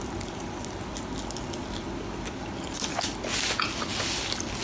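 Biting and chewing a pesto bread pastry: quiet at first, then a handful of short crisp crunches from about three seconds in.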